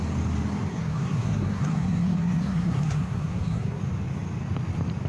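A low engine rumble, as from a motor vehicle nearby, that swells about one and a half seconds in and then fades, over general outdoor background noise.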